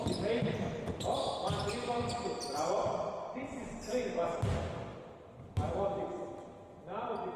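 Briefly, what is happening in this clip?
A basketball bouncing on a hardwood gym floor.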